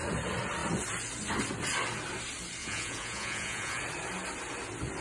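Hair dryer blowing steadily, with a low motor hum under the rush of air.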